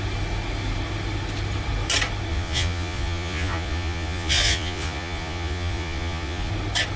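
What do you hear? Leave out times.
A spoon stirring diced meat in a stainless-steel wok, with about six sharp scrapes and knocks against the pan.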